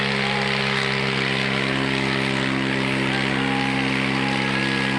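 Swaraj 744 FE tractor's three-cylinder diesel engine running steadily under load, its exhaust putting out black smoke.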